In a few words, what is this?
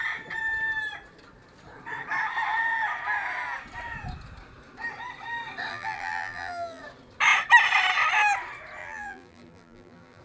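rooster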